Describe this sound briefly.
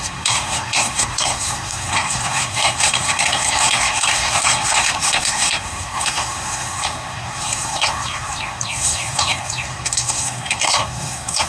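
Hand tap in a T-handle tap wrench cutting 10 x 1.5 mm metric threads into the steel frame's motor-mount holes, lubricated with WD-40.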